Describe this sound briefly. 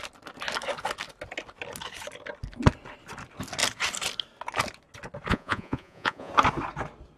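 Packaging of a 2015-16 Fleer Showcase hockey card box crinkling, rustling and tearing as the box is unwrapped and opened and its foil-wrapped packs are pulled out and stacked, in a quick string of short crackles.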